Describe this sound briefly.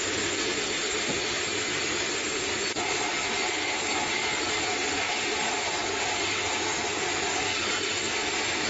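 Sandblast gun in a benchtop blast cabinet blowing abrasive media onto the metal parts of an old oil lamp to strip rust and old finish. It makes a steady hiss of compressed air and grit that starts abruptly and holds even throughout.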